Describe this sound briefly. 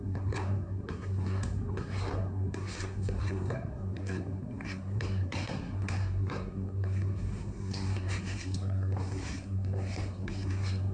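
Metal spoon scraping and clicking against a black plastic takeaway container, mixed with chewing. A steady low hum runs underneath.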